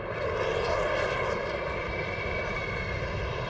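Military jet aircraft engine noise: a steady rush with a faint high whine through the middle.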